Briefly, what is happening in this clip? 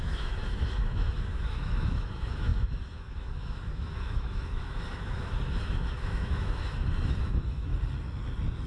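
Rice combine harvester running steadily at work, a loud engine drone with a deep rumble.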